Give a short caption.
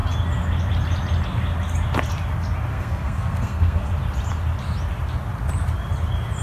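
Songbirds chirping and calling in short scattered notes over a steady low rumble, with a few light clicks.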